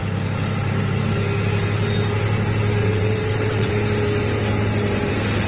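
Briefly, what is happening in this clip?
D19E diesel-electric locomotive engine working hard as it hauls a freight train uphill. A steady deep drone grows steadily louder as the locomotive approaches and passes close by.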